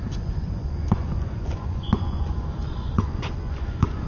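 Basketball dribbled on an asphalt outdoor court: about five sharp bounces, roughly a second apart.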